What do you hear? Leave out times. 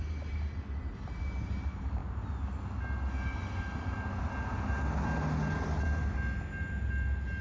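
Huron and Eastern Railway diesel locomotives hauling a freight train as they approach slowly, with a steady low engine rumble.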